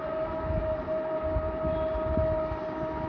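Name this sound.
siren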